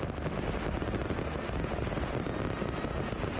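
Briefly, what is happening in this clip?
Fireworks display.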